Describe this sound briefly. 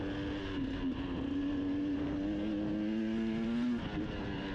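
Off-road vehicle engine running hard, its pitch climbing and dropping with the throttle several times, over a steady noisy rumble.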